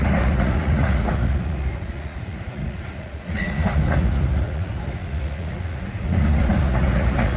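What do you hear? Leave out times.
A freight train's autorack cars rolling past.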